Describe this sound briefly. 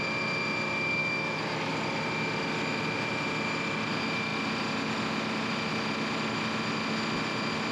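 An engine running steadily under a constant high whine.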